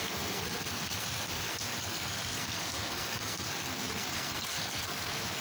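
Heavy rain falling steadily on wet ground and brick walls: an even hiss with a few sharper drop ticks.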